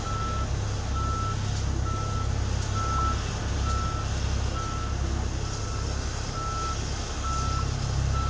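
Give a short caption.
Case single-drum soil compactor backing up: its engine runs with a low pulsing throb while the reverse alarm beeps in a steady, evenly spaced rhythm.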